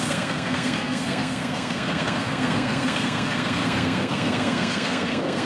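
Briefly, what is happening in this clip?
Long Florida East Coast Railway double-stack intermodal freight train rolling past, its well cars passing steadily and without a break.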